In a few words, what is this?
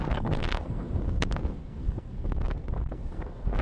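wind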